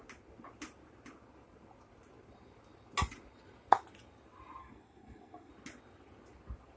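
A metal ladle serving curry from a pot into a bowl: scattered light clicks and taps of the ladle against the pot and bowl, with two sharper knocks about three and three and a half seconds in.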